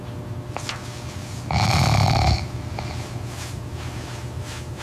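Sleeping dog snoring: one loud snore of just under a second, about two seconds in, with fainter breaths around it.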